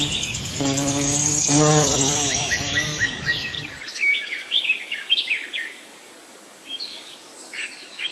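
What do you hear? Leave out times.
A bee buzzing close by.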